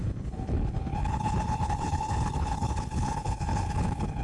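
A steam locomotive's whistle sounding one long, steady blast, starting about half a second in and rising slightly in pitch as it opens fully, over a loud low rumble.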